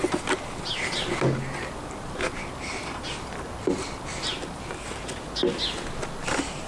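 Garden swing set knocking as a child steps across its swaying plastic seats: a few sharp clacks, the loudest about a second in and the others spaced a second or two apart.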